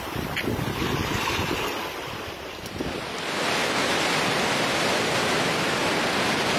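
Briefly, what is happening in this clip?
Sea surf breaking against a concrete shore, with gusting wind buffeting the microphone.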